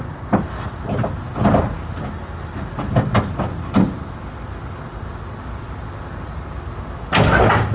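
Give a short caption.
A few short knocks.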